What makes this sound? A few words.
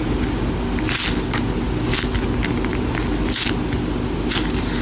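squishy toy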